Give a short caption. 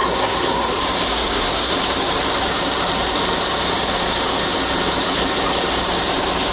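Bizon Z056 combine harvester running steadily, engine and threshing machinery under load, while its unloading auger pours grain into a tarp-lined trailer.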